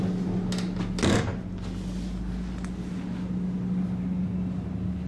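Steady hum of the RhB Allegra ABe 8/12 electric multiple unit's onboard equipment inside the car, with one sharp knock about a second in.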